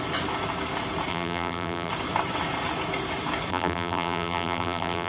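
Hot oil sizzling steadily as food deep-fries in a pan, a constant hiss with faint crackles.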